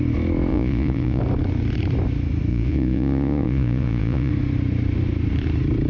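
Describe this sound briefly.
Motorcycle engine running under way, its pitch rising and falling with the throttle, with scattered knocks and rattles.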